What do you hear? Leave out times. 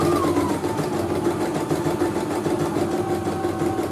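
CNY E900 computerized embroidery machine stitching in its hoop: a rapid, even needle clatter over the motor's whine.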